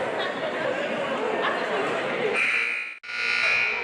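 Crowd voices in a gym, then the basketball scoreboard buzzer sounds with a steady high tone about two and a half seconds in; it breaks off for an instant and sounds again, loudest, near the end.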